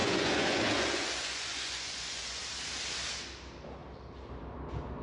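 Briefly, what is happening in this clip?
Drywall texture hopper gun spraying on compressed air.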